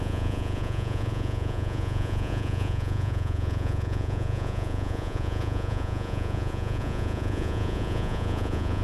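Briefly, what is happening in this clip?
Motorbike engine running steadily while riding a dirt forest trail, with a heavy low rumble.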